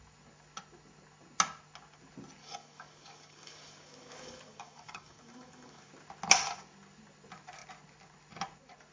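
Needle-nose pliers clicking and tapping against the small metal fittings on a model locomotive's roof as a tiny pipe piece is pressed into its connector. It is a scatter of sharp clicks, the loudest about one and a half seconds in and again about six and a half seconds in.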